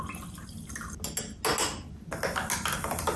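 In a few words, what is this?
liquid pouring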